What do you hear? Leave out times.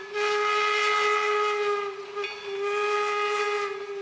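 Whistle of Northern Central Railway's oil-burning steam locomotive No. 17 'York'.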